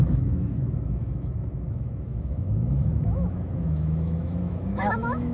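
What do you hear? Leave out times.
Steady drone of a car's tyres and engine heard from inside the cabin while driving, with a person's voice rising and falling over it now and then.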